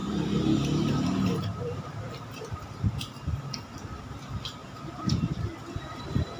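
Close-up eating sounds of balot: a short hummed "mm" while chewing, then wet chewing and lip smacks mixed with small sharp clicks as the eggshell is cracked and peeled off by hand. The loudest clicks come near the end.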